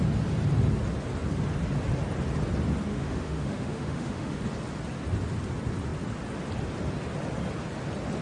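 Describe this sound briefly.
Heavy rain falling on concrete pavement: a steady wash of drops splashing on the wet surface. Low rumbles swell and fade several times.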